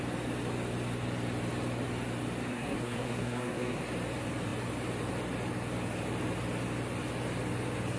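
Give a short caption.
Compact combined rice milling machine running steadily, its electric motors and fans giving an even mechanical hum with a steady low drone.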